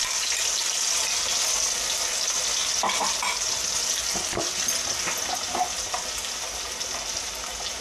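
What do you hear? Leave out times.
Food frying in mustard oil in a pan, a steady sizzle that grows gradually quieter.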